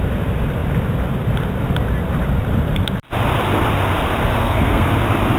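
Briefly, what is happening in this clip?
Steady wind rumble on the microphone with outdoor background noise.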